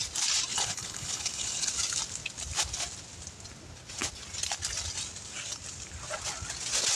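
Stiff brush scrubbing a black tar, used-oil and diesel mixture onto a wooden beam, with scattered sharp clicks and knocks as the brush and a bottle are handled; the loudest knock comes about six and a half seconds in.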